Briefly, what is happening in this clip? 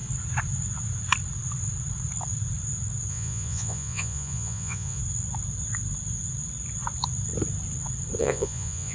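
Young macaque chewing and biting soft, wet fruit: faint scattered smacks and clicks, with a few sharper ones.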